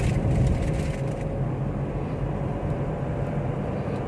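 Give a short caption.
Steady engine and road noise of a moving car, heard from inside the cabin, with a faint steady whine above it.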